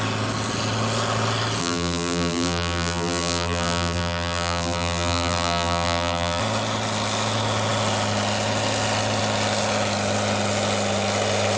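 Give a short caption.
John Deere farm tractor's diesel engine running steadily at full load as it drags a weight-transfer pulling sled, with a deep, even drone.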